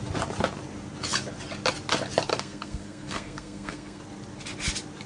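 Cardboard phone packaging being picked up and moved across a table: a scattered series of light taps, clicks and rustles, over a faint steady hum.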